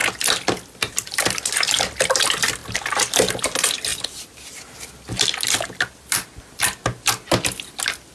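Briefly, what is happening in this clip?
Thick purple slime squeezed, kneaded and stretched by hand, giving dense runs of wet clicks and pops.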